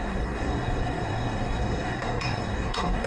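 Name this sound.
chopsticks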